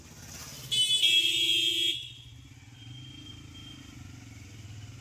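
Steady engine hum of road traffic, with a loud honk of a vehicle horn about half a second in that lasts about a second.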